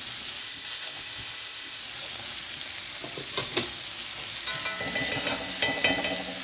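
Shrimp sizzling steadily as they fry in butter in a skillet. In the second half a knife blade turns them, with clicks and scrapes against the pan.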